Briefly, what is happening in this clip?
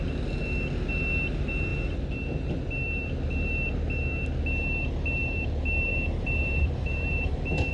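Renault truck's diesel engine running low as the truck manoeuvres.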